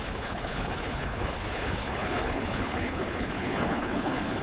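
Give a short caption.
LMS Jubilee Class three-cylinder 4-6-0 steam locomotive 45699 'Galatea' and its train of coaches running past along the platform: a steady rumble of wheels on the rails.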